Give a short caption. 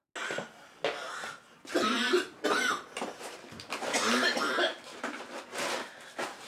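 A man coughing and gasping in distress.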